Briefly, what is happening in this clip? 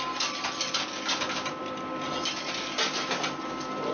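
Coins clinking and clattering as they drop onto and shift across the playfield of an arcade coin pusher machine: many irregular metallic clicks over a steady hum of held tones from the arcade.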